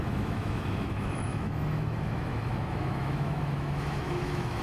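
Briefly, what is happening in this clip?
Steady road traffic with heavy truck engines running, a dense continuous rumble.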